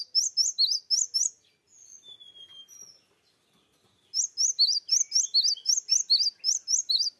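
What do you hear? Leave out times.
Cinereous tit singing.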